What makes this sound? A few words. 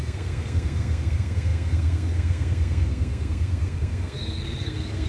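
train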